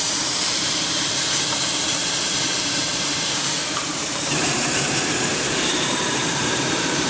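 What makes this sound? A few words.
grinding wheel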